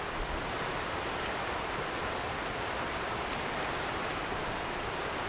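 Wind buffets the microphone briefly at the start, then gives way to a steady, even rush of wind over the open lake.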